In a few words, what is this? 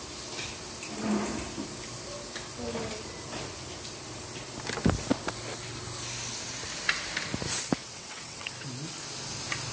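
dishes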